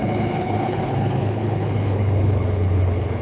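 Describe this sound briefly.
Transperth A-series two-car electric train pulling away from the platform.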